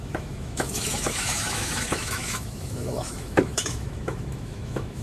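Water poured from a metal bowl into a large cooking pot of broth, a rushing splash lasting about two seconds, followed by several clinks and knocks of metal against the pot, the sharpest one near the middle.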